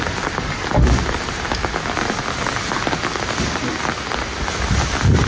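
Filled sandbags being handled and dropped onto a pile: two dull thuds, about half a second in and near the end, among scattered rustling and scraping of the bags.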